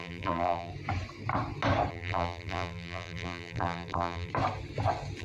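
Wooden spatula stirring diced potatoes and egg in a nonstick frying pan, knocking and scraping against the pan in irregular strokes about two to three times a second.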